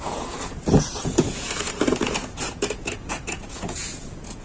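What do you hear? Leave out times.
Scissors cutting through calendar paper in a run of short, uneven snips, with the paper rustling and crinkling as it is turned and handled.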